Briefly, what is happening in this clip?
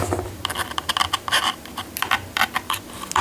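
Typing on a mechanical keyboard with lubed Pewter light-tactile switches on an aluminium plate: irregular key clacks.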